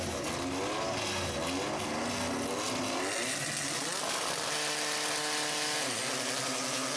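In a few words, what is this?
race car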